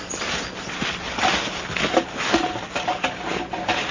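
Several people walking through dry leaves: irregular footsteps crunching and rustling.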